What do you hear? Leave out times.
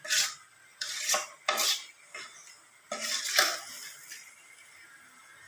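Wooden spatula stirring vermicelli into water in a metal cooking pot, scraping and knocking against the pot in a string of uneven strokes.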